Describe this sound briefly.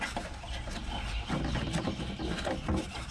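Gloved hands working plastic vacuum-line quick connects loose from the engine cover.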